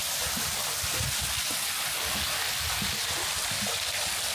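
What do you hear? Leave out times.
Steady hiss of running water, with irregular low thuds underneath.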